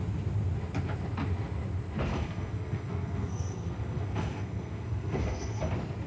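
Funicular cable car running downhill on its rails, heard from inside the car: a steady low rumble with several sharp wheel clacks and two brief high squeaks.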